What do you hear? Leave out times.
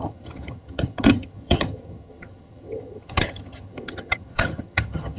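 Lego Technic plastic parts snapped and pressed together by hand: irregular sharp clicks and taps as pins, beams and wheel hubs go into place.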